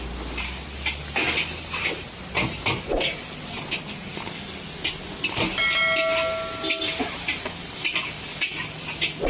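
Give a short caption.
Metal spatula clanking and scraping against a large iron wok as chowmein noodles are stir-fried, with a steady sizzle of frying underneath and frequent irregular clicks from the spatula striking the pan.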